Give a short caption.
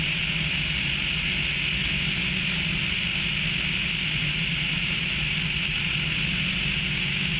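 Tecnam P92 light aircraft's engine and propeller in steady cruise, a constant drone, heard from a wing-mounted camera with airflow rushing over the microphone.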